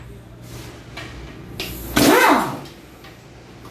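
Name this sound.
animal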